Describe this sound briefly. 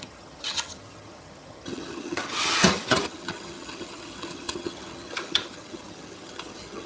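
Small knife chopping a tiny carrot on a miniature wooden cutting board.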